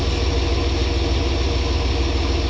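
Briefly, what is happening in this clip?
JR Hokkaido H100 diesel-electric railcars idling with a steady low engine hum.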